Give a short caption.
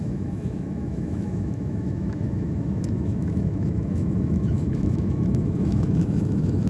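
Airliner's jet engines heard from inside the cabin, spooling up to takeoff power.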